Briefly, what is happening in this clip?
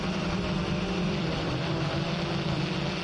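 Multirotor drone propellers humming steadily, a strong low hum with several fainter overtones, mixed with wind noise.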